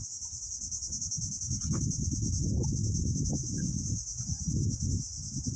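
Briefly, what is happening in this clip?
Steady, high-pitched chorus of insects in the mangroves, running unbroken.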